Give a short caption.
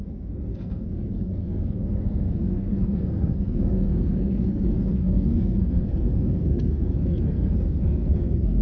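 Cabin noise in a Lufthansa Airbus A320neo at takeoff and initial climb.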